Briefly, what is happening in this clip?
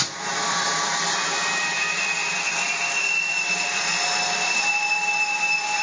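GWR Castle Class 4-6-0 steam locomotive standing with a steady hiss of steam.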